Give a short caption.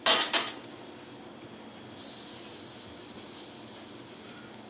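Metal cookware clattering on a steel gas-stove top as a frying pan is set on the burner.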